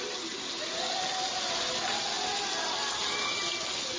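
Steady sizzling hiss of food frying and cooking on the stove, with a cast-iron skillet of fish and a pot of food cooking down.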